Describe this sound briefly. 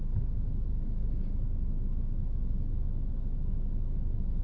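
Steady low rumble heard from inside a stationary vehicle's cabin, even and unbroken, with no distinct knocks or tones.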